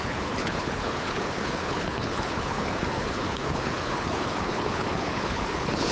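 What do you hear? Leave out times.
Steady rushing of the Youghiogheny River's rapids.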